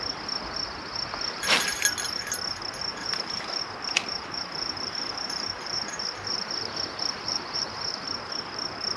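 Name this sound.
insect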